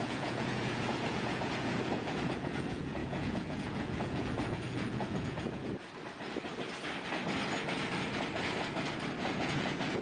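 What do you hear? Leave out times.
Two EMD WDG4-class diesel locomotives, with two-stroke V16 engines, approach hauling a goods train, the engines running with a low drone.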